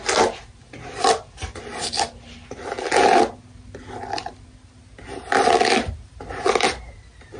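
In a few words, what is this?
hairbrush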